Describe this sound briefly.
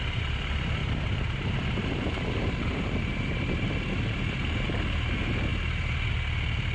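BMW GS adventure motorcycle engine running steadily while riding, picked up by a mount on the bike, mixed with wind rush and tyre noise from the dirt road.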